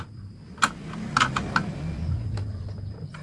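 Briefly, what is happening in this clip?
Ratchet socket wrench clicking in short, irregular runs as exhaust mounting bolts are tightened.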